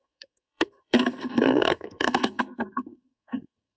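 A sheet of printer paper being handled and folded in half close to the microphone, rustling and sliding against the table in irregular bursts, loudest in the second second.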